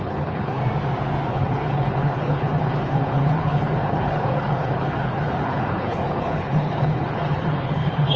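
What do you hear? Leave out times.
Siemens Inspiro metro train running through a tunnel, heard inside the driver's cab: a steady rumble of wheels on rail under a low, even hum.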